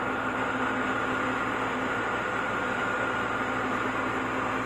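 Steady hum and fan-like whir from a powered industrial machine and its control cabinet, with a faint constant tone over the noise.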